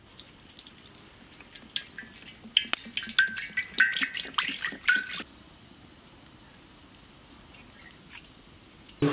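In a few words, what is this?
pouring oil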